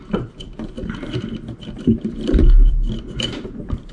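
Hands handling the airsoft gun's lower receiver and its wiring on a wooden table: scattered small clicks and scrapes, with one dull thump about two and a half seconds in.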